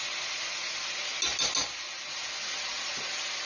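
Chicken and spice masala sizzling steadily in oil in a pot, with three quick sharp knocks about a second in.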